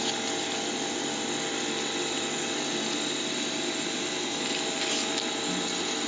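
Steady electric motor hum with several fixed tones, unchanging throughout. Near the end, stiff coated canvas crinkles briefly as it is handled.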